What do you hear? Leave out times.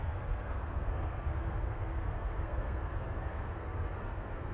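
Boeing 787-9 jet engines at takeoff power: a deep, steady rumble that slowly fades as the airliner rolls away down the runway.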